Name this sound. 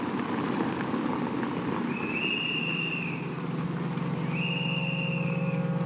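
whistle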